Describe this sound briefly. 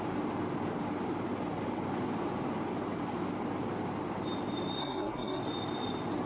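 Steady, even background noise of a mosque hall during the silent bowing of congregational prayer, with no voices.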